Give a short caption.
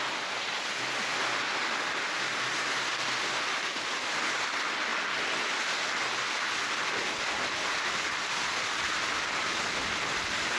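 Steady rushing hiss of skis sliding downhill over packed snow, with air rushing past the camera as it goes.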